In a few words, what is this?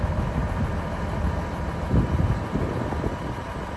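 truck engine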